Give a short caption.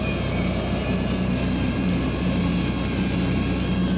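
Steady droning soundtrack: a constant low hum with several higher tones slowly bending and shifting above it.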